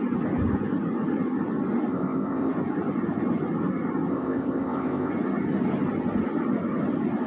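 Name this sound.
background noise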